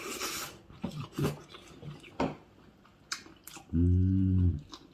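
Eating at a table: scattered light clinks of metal spoons and chopsticks against ceramic bowls, with chewing. A short low 'mmm' hum comes about four seconds in.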